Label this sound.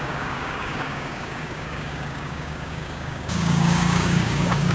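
motor vehicle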